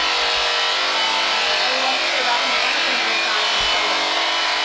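Electric sheep shears running with a steady hum as they clip through a sheep's fleece.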